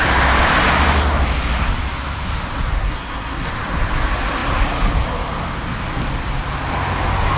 Birds vs. morning traffic
Spring is coming! Going to the tram every morning I noticed that a) it is already becoming bright at 7:30 b) that the birds are singing in the morning and evening. In the morning though, they have to try hard to predominate the noise of traffic.
Cologne, Germany, 1 March 2012, ~08:00